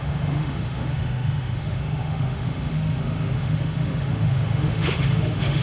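Steady low outdoor rumble, like distant traffic, with a brief sharp click about five seconds in and a faint high squeak just after it.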